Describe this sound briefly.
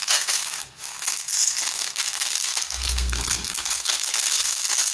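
Packaging of a rolled diamond painting canvas crinkling and rustling as it is handled and unwrapped by hand.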